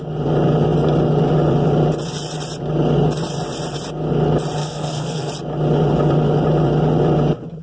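Drill press spinning a sanding drum against the inside of a cherry wood bowl: a steady motor hum under a rushing sanding hiss that swells and fades as the wood is pressed on and eased off. The sound cuts off abruptly near the end.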